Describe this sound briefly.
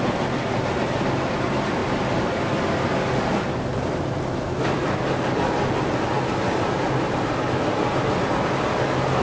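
Snare drums played with the bare hands, rubbed or rolled on the heads, giving a dense, steady hiss-like rustle.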